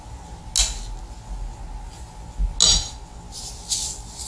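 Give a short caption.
Kitchen knife and utensil sounds while slicing raw potato over a metal baking pan.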